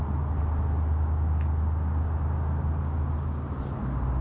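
Steady low drone of peak-hour road traffic.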